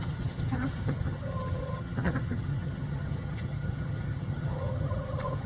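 Backyard hens clucking softly, with several short, low, drawn-out calls and one falling squawk about two seconds in, and a few sharp clicks as they peck at a hanging cabbage. A steady low rumble runs underneath.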